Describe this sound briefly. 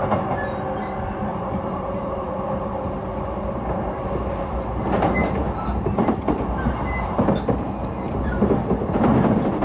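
JR East E233 series electric train heard from inside a motor car running between stations: a steady hum from the MT75 traction motors and wheels over a rumble.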